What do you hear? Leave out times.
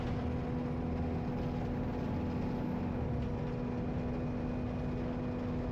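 Diesel engine of a double-decker bus running under way, heard inside from the back seats of the lower deck.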